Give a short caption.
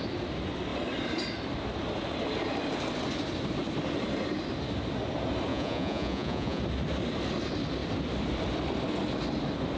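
Freight train of autorack cars rolling past at close range: a steady loud rumble of steel wheels on rail, with regular clickety-clack as the wheels pass over rail joints.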